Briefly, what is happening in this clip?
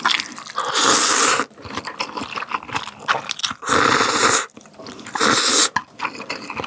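Close-miked eating sounds: a person chewing and biting into potato dumplings and ramen noodles with soft tofu, with wet mouth clicks.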